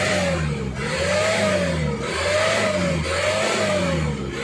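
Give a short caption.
Turbocharged diesel engine of a Mitsubishi 125 HT truck, fitted with a new turbo and an open exhaust without a muffler canister, being revved in quick throttle blips.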